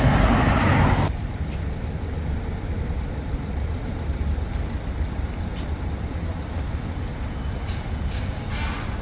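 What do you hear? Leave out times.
City street traffic: cars, buses and trucks passing in a steady wash of road noise that swells and fades.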